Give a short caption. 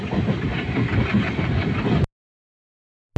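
Running noise of a moving train heard from aboard: a loud, continuous rumble and rattle of the carriage on the rails.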